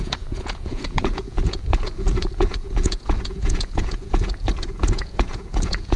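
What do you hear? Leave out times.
A person running over grass and leaf litter.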